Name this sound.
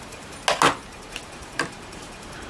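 lottery ticket scratching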